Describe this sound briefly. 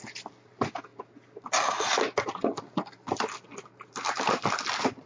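Plastic wrap and foil trading-card pack wrappers crinkling and tearing in irregular bursts as a hobby box of Panini Prizm football cards is opened and its packs handled.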